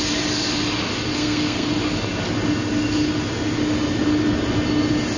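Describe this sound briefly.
Steady hum and rushing noise of running workshop machinery, with a constant low drone.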